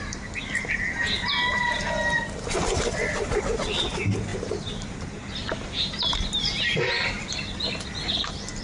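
A flock of house crows feeding together: wings flapping in short flurries, scattered harsh calls and a few higher chirps, and one sharp knock a little before halfway.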